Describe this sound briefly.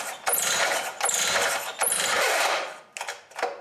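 Stihl TS 350 Super cut-off saw's two-stroke engine being pull-started on starting fluid with the choke closed.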